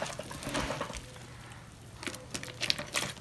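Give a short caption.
Wet, sticky glue slime squelching and crackling as a hand kneads and pulls it in a plastic bowl.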